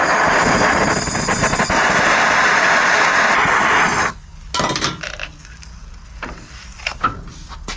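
Handheld gas torch flame hissing steadily while heating a part clamped in a vise, then shut off about three and a half seconds in. A few light clicks and knocks follow.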